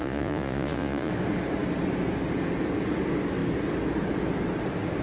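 Steady low rumble of railway station platform ambience, with no distinct events and no change in level.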